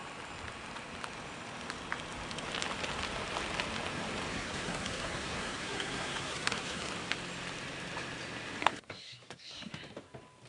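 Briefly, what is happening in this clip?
A car rolling slowly over a gravel road: tyres crackling with scattered stone ticks over a low engine hum.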